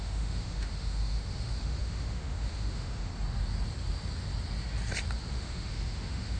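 Outdoor background noise: a steady low rumble with a thin, steady high-pitched tone over it, and one sharp click about four and a half seconds in.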